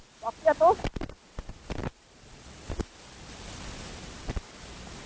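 Wind rushing over the microphone of a camera on a moving bicycle, a steady hiss-like rush with a few sharp knocks from the bike jolting over the road. A brief vocal sound breaks in about half a second in.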